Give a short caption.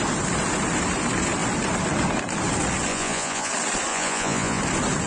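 Firecrackers going off in a dense, continuous crackle, loud and unbroken.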